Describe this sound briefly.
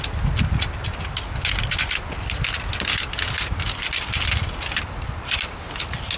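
Sections of a shock-corded tent pole clicking and rattling as they are unfolded and slotted together, a quick irregular run of light sharp clicks.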